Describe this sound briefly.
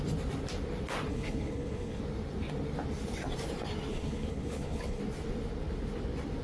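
Embroidery needle and thread being drawn through cotton fabric by hand: soft, scratchy rustling.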